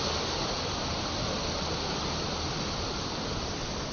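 Ocean surf washing and churning against the rocks of a breakwater: a steady rushing hiss of foaming water.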